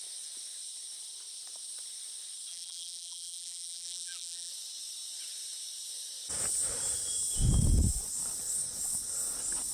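Steady, high-pitched chorus of insects, without pauses. About six and a half seconds in, the chorus suddenly turns louder and pulsing, a low rumble joins it, and a heavy low thump comes about a second later.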